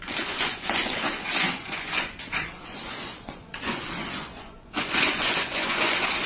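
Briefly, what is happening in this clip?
Plastic courier mailer and inner plastic bag crinkling and rustling against cardboard as a parcel holding a helmet mount is unwrapped by hand.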